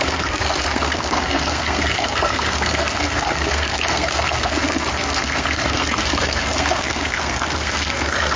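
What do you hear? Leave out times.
Shallow, clear mountain creek flowing and trickling over rocks and stones, heard close at water level as a steady babble.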